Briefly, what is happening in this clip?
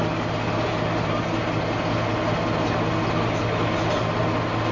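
Diesel locomotive engine idling with a steady, even drone.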